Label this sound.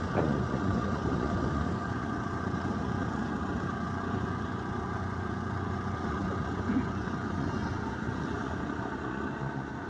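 motorcycle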